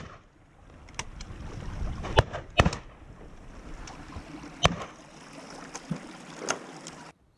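Shotgun shots cracking out at irregular intervals, some near and some distant, the loudest a pair about two and a half seconds in, over wind rumbling on the microphone; the sound cuts out near the end.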